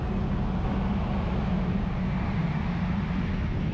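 Union Pacific streamlined passenger cars rolling past on the rails: a steady, low rumble of wheels on track.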